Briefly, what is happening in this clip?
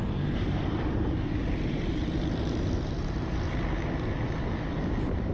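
Motorcycle engine running steadily while riding, over a rush of wind and road noise.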